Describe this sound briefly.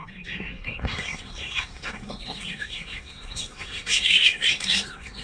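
Chickens in a coop: hens give soft low clucks and two short rising calls.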